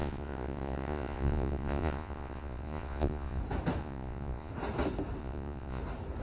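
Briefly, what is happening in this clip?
Ome Line electric commuter train running along the track, heard from inside the front cab: a steady running hum with two held tones and a low rumble.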